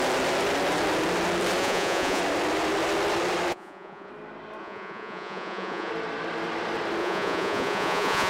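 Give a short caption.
Super 6000 stock cars' V8 engines running together on the circuit, several engine notes overlapping and wavering in pitch.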